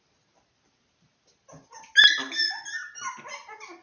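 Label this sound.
puppy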